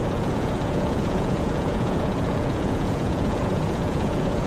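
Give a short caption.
Diesel engines in a U-boat's engine room running steadily, a dense, even drone with no change in speed.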